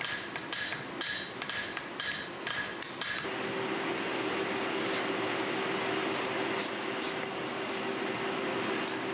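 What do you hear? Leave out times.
Hand hammers striking red-hot steel on an anvil in quick, regular blows while an anvil is forged by the build-up method.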